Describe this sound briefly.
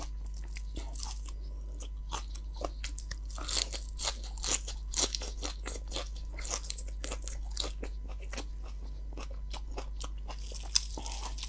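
Close-up chewing of raw vegetables and leafy greens: a dense run of crisp crunches throughout.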